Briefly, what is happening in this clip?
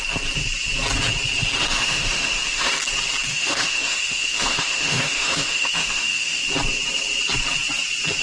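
Footsteps crunching irregularly on dry leaves and stones of a jungle trail, with a few louder crunches, over a steady high-pitched insect drone.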